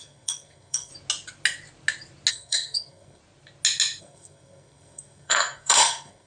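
A metal spoon clinking against a small measuring cup as cornflour is scraped and tapped out into a glass bowl, a quick run of light clinks at about two or three a second. After a short pause come two louder knocks near the end.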